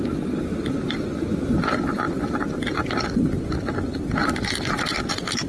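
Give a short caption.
Steady low rumble of wind and sea noise on an action camera's microphone.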